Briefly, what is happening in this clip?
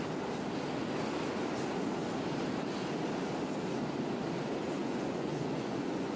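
R32 stainless-steel subway train running along the platform track, a steady loud rumble of wheels on rail with clickety-clack from rail joints.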